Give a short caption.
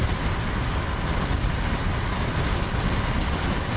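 Steady road noise of a car driving along a highway, heard from inside the cabin: a continuous low rumble of tyres and engine with no break or change.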